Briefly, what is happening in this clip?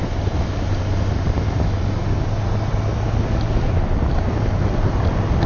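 Motor vehicle engine running steadily at road speed, heard with road and wind noise on an outside-mounted action camera.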